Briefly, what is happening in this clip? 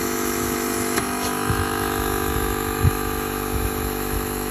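Freshly replaced compressor motor of an Arid Bilge dry-bilge system starting abruptly and running with a steady multi-tone hum.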